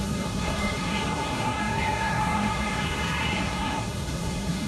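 Diesel locomotive's horn sounding one long blast of about three seconds, starting about half a second in, over a steady low rumble.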